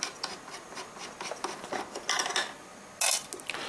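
T8 Torx screwdriver backing out small screws from a steel cover plate: faint scrapes and ticks, with two short runs of sharper clicks about two and three seconds in.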